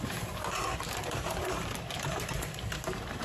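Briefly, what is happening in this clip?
Plastic bag of shredded cheese crinkling as it is shaken out over a pot of hot milk, with a spoon scraping and knocking in the metal pot as the cheese is stirred in. It is a run of irregular light clicks and scrapes.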